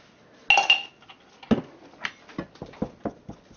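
A metal knife clinks once with a short ring about half a second in. Then a metal pastry blender taps and scrapes against the mixing bowl, two or three strokes a second, as it cuts soft pork lard into flour for biscuit dough.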